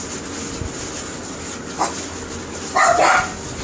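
A dog barking: one faint bark about two seconds in, then two loud barks in quick succession, and another near the end, over a steady background hiss.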